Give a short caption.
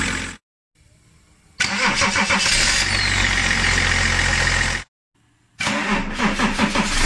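A freshly rebuilt starter motor cranking a BMW car engine, which catches and starts, in several short takes that cut off abruptly one after another.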